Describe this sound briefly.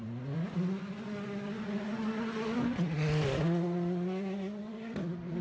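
Hyundai i20 R5 rally car's turbocharged 1.6-litre four-cylinder engine driven hard on gravel. Its pitch climbs and drops again and again with gear changes and throttle lifts, over the hiss of tyres on loose gravel.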